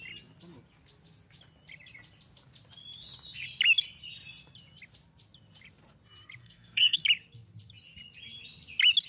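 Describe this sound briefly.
Caged tailorbird (the rufous-capped 'prenjak kepala merah') singing hard.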